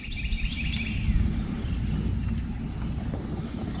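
Outdoor ambience by a pond: a steady high insect buzz, with a short run of bird chirps in the first second or so, over a low rumble.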